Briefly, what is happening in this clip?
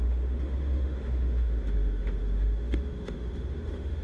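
A low, steady rumble of background noise, with a few faint clicks in the later part.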